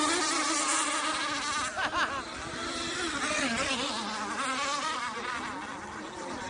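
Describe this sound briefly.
Radio-controlled racing catamarans with Zenoah gas two-stroke engines running flat out across the water.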